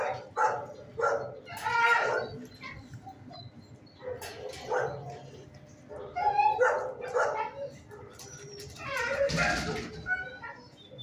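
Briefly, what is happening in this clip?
Dogs barking in a shelter kennel: short barks in runs of two to four, with brief pauses between runs.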